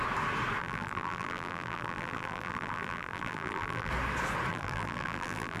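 Steady background noise of a large exhibition hall: an even hiss with a low rumble underneath and a few faint clicks.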